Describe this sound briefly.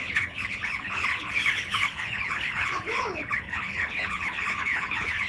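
A shed full of young broiler chickens peeping and cheeping together in a dense, continuous chorus.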